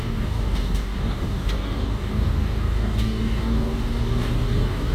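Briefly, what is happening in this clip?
Double-decker bus with a Cummins L9 diesel and ZF Ecolife six-speed automatic, heard from inside the cabin.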